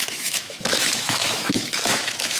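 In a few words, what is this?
plastic packaging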